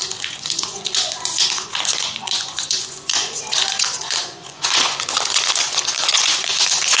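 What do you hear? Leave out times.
Crinkling of a candy-bar wrapper being twisted, torn and peeled open by hand.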